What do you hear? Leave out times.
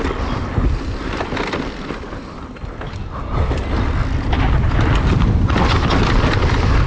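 Mountain bike ridden fast down a rough dirt trail: wind buffets the microphone in a deep rumble, with tyre noise and the bike rattling and knocking over bumps.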